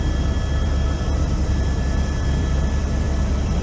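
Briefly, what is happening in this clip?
Helicopter in flight heard from inside the cabin: a loud, steady drone of turbine and rotor with a strong low rumble and faint steady high whines.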